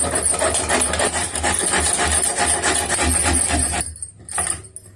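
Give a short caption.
Metal grater scraping and rattling against a steel bowl of water as grated elephant foot yam is rubbed off it by hand.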